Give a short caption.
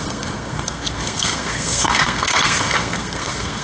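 Sheets of paper being folded, creased and slid across a table by several people at once.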